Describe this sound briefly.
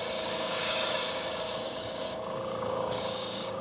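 Gravity-feed airbrush spraying thinned acrylic paint: a steady hiss of air and paint.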